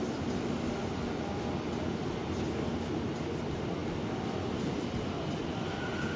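High-speed passenger train running past a station platform: a loud, steady rumble.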